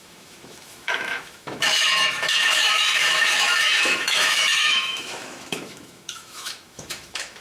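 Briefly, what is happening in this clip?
Draw lots being stirred by hand inside a metal trophy cup, rattling and clinking against its sides.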